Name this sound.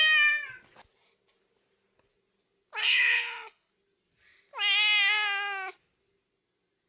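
cat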